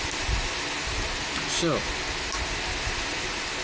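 Handling noise from test leads and a screwdriver on a horn relay's terminals: low bumps and a few faint, sharp clicks.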